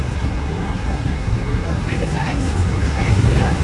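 Steady low rumble of city street traffic, with people talking faintly over it.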